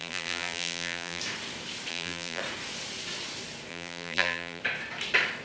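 A stepladder knocking and clattering as someone climbs down it: a few light taps early, then several sharper knocks in the last second and a half, the loudest just before the end.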